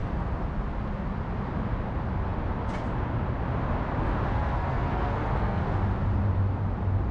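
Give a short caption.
Steady road traffic noise: a continuous wash of passing cars and trucks with a low engine drone that shifts as vehicles go by.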